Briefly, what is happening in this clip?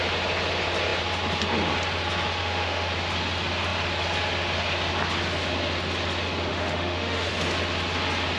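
Freightliner semi truck's diesel engine idling, a steady low hum close by behind the cab, with a constant hiss over it.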